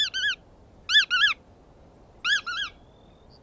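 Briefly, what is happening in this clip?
Black-tailed godwit calling.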